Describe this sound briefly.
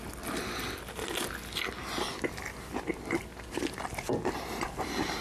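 A man biting into a cheeseburger and chewing it, heard as a string of small, quick mouth clicks.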